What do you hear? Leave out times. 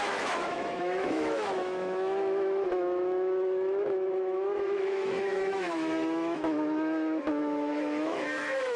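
Road-racing motorcycles at high revs passing close by, the engine note climbing and dropping sharply at each gear change.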